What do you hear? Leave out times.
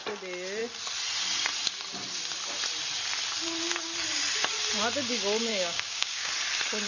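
Bacon rashers sizzling as they fry in a hot pan, a steady crackling hiss, with light clicks and scrapes of tongs turning the strips.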